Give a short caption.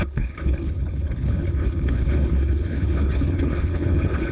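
Wind buffeting the microphone of a handlebar-mounted GoPro Hero 2 on a moving road bike: a loud, steady low rumble.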